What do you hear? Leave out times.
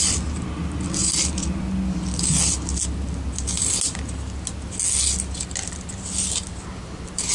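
Wooden pencil being twisted in a small handheld sharpener.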